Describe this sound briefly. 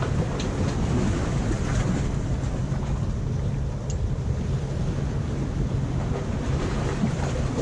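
Surf washing against the granite rocks of a jetty, a steady rush with a heavy low rumble.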